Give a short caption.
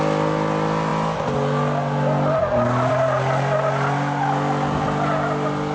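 A lifted pickup truck's engine is held at high, steady revs during a burnout while its rear tyres spin and squeal on the asphalt.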